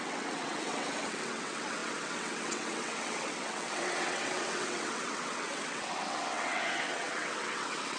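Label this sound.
ambient noise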